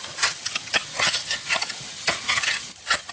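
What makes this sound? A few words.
campfire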